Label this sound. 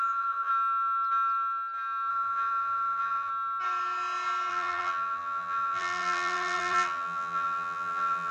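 train horn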